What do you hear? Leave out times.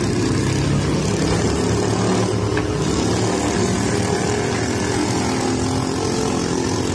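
Several stock lawn tractors' small engines running at once, a steady, loud drone.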